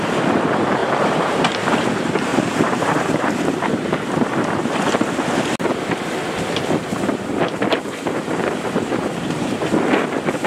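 Wind buffeting the microphone, with sea water rushing and splashing along the hull of a sailing yacht under way. The noise drops out sharply for a moment twice, once just after the start and again about five and a half seconds in.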